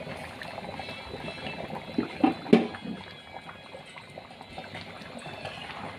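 Duck rendang gravy with coconut milk boiling hard in a wok, a steady bubbling with many small pops. This is the simmer that softens the duck meat. A few sharper clicks come between one and a half and two and a half seconds in.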